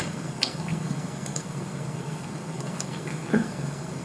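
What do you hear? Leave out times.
Computer mouse and keyboard clicks: about ten short, sharp clicks spaced irregularly.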